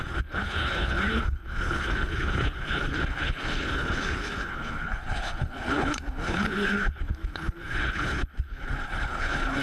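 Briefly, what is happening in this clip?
Yamaha YZ125 two-stroke single-cylinder engine revving hard and dropping back again and again as the throttle is opened and closed, with many brief sharp dips in level.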